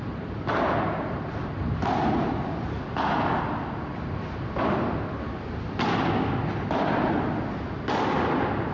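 Padel rally: seven sharp hits of the ball, roughly one every second or so, each ringing out in the echo of a large indoor hall.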